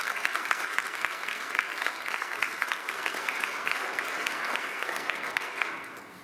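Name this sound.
applause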